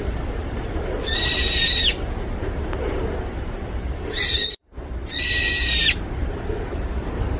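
Bird calling: three flat, steady whistled calls, each under a second long, about one and a half, four and a half and five and a half seconds in. The middle call is cut short by a brief dropout to silence. A steady low rumble runs underneath.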